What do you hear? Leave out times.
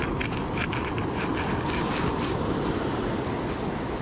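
Steady rush of surf breaking on a pebble beach, mixed with wind.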